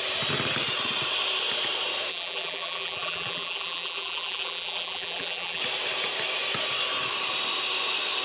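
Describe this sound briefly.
Electric hand mixer running steadily, its beaters whipping cream in a steel bowl, a constant motor whine and hiss.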